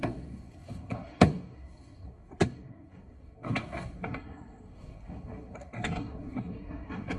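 Irregular sharp metallic clicks and knocks, about half a dozen, the loudest about a second in, from tools and parts on a Ford Fiesta Duratorq TDCi diesel engine as it is turned over by hand with a new timing belt fitted.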